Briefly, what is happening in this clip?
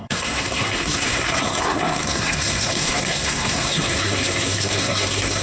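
Water running from a hose into a deck fill fitting, filling the boat's tank.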